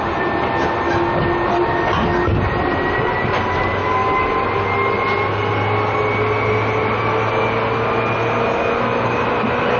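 Seibu New 2000 series chopper-controlled electric train running, heard from inside the car. The motor whine's several tones rise slowly in pitch as the train gathers speed over the rumble of the rails, with two sharp clicks from the wheels about two seconds in.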